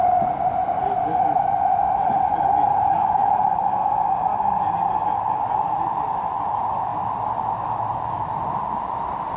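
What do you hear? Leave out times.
Kawasaki Heavy Industries & CSR Qingdao Sifang C151A metro train heard from inside the carriage.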